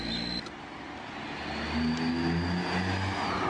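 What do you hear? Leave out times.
Volkswagen Polo accelerating with a small exhaust whistle fitted in the tailpipe, giving a steady high whistle over the engine.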